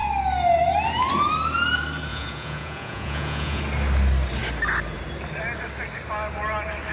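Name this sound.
siren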